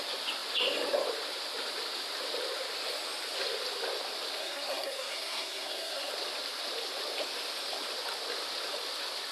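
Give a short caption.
Steady rush of running water, an even hiss that holds level throughout.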